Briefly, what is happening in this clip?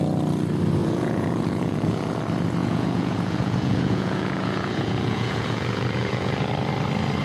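Freight train's diesel locomotives running with a steady low drone as the train creeps slowly across a steel railway bridge, over a rushing noise of wind and river.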